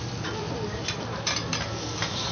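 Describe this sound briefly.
Bacon and yakisoba noodles sizzling on a flat steel teppan griddle, with repeated sharp clicks and taps of metal spatulas against the griddle.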